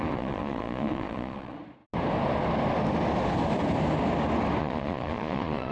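Kobe subway train running, a steady rushing rumble. It fades out about one and a half seconds in and starts again, and steady whining tones come in near the end.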